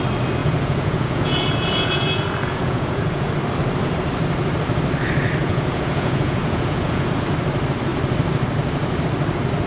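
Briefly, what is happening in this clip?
Street traffic heard from a moving motorcycle: a steady low engine hum with road and wind noise.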